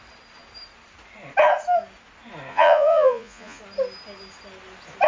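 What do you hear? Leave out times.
Dog barking.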